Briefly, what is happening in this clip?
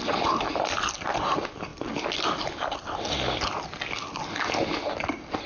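A person chewing a mouthful of French fries and burger close to the microphone, with irregular crunches and mouth clicks.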